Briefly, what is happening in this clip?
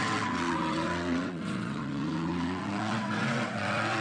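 A pickup truck's engine revving up and down over and over during a burnout, its rear tyres spinning and screeching.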